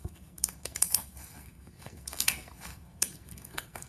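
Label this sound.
slime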